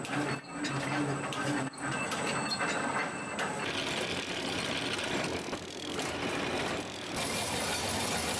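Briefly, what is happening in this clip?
Automatic barbed-wire and chain-link fence machines running, a steady mechanical clatter of gears and wire-forming heads with a low hum and occasional sharp knocks.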